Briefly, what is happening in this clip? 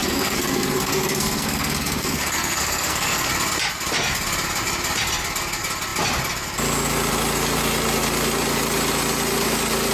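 Gas engine of a Woodland Mills HM122 portable bandsaw mill running steadily under load as its band blade saws lengthwise through a log.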